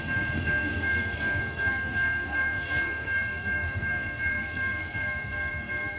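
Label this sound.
crossing bell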